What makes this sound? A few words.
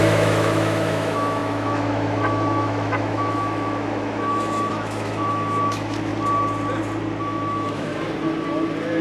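road roller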